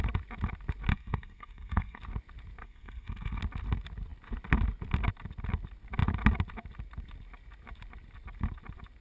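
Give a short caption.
Mountain bike running fast downhill on a dirt track: wind rumbling on the microphone, tyres on loose gravel, and the bike rattling over bumps in uneven surges.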